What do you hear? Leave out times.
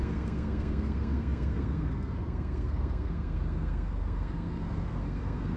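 Lorry's diesel engine running steadily on the move, with tyre and road noise, heard from inside the cab.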